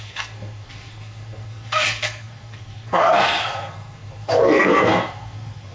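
A man coughing and sputtering after chugging a shotgunned can. There is a short burst about one and a half seconds in, then two loud coughing fits a little over a second apart.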